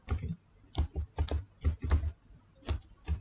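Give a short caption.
Computer keyboard being typed on, an irregular run of short key clicks with brief pauses between words.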